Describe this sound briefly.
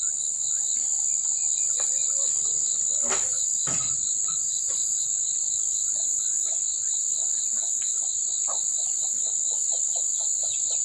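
Insects, crickets among them, trilling in a steady high-pitched chorus with scattered lower chirps.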